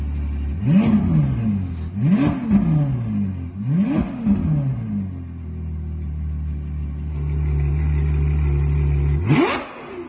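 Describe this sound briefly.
Ferrari 812 GTS's naturally aspirated V12 through an ARMYTRIX catless valved exhaust, idling.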